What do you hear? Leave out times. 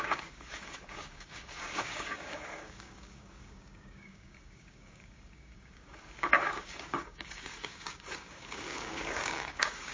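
Xiaomi 17L fabric backpack being handled: irregular bursts of fabric rustling and scraping as its compartments and zippered pockets are opened, with a few sharp clicks.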